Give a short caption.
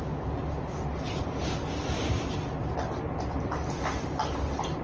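A 13-year-old golden retriever eating soft food from a hand-held bowl.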